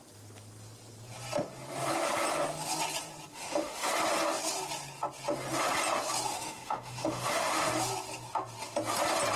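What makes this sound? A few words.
pull starter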